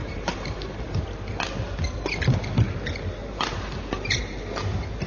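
Badminton rally: rackets hitting the shuttlecock in sharp clicks about every half second to a second, with short shoe squeaks on the court and a heavier thump about halfway through.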